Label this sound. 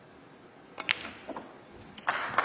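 snooker balls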